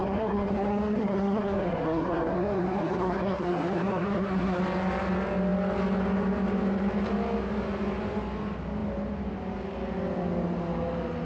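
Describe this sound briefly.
Several mini stock race cars' four-cylinder engines running hard together, the pitch rising and falling as the cars accelerate down the straights and lift for the turns.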